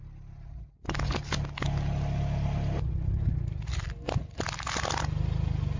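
A car idles with a low, steady engine rumble while its tyre crushes packaged objects on asphalt. Loud crackling and crunching start about half a second in, with sharp cracks near the start and two more strong cracks past the middle.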